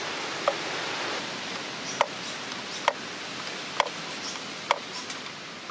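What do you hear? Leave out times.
Steady rushing noise.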